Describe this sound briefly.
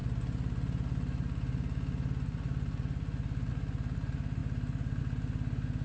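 BMW R 1250 GS boxer-twin engine idling steadily through an Akrapovic slip-on silencer.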